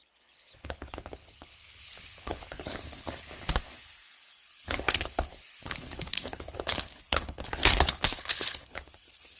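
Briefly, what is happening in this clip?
A large egg cracking open as it hatches: a long run of sharp cracks and knocks as the shell splits and breaks apart.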